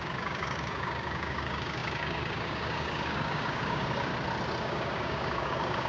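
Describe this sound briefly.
Class 37 and Class 20 diesel locomotives with English Electric engines working under power, a steady drone that builds.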